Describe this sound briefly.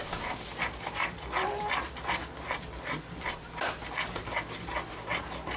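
A spoon stirring thick brownie batter in a plastic mixing bowl.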